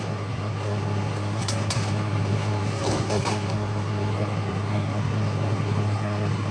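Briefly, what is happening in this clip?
Pierce ladder fire truck's diesel engine idling with a steady low hum.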